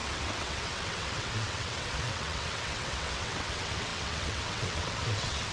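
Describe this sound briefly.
Steady rushing noise with a fluttering low rumble underneath.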